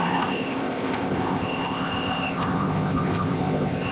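Boat-race rowers and onlookers shouting over a steadily running boat motor, with a long high whistle-like note repeating about every two seconds.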